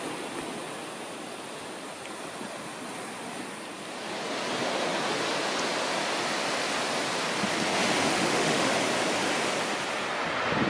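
Surf washing onto a sandy beach, with wind buffeting the microphone; the wash grows louder about four seconds in.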